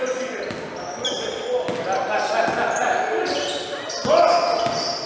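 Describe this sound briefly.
Basketball game sound in an indoor hall: a ball bouncing on the hardwood court.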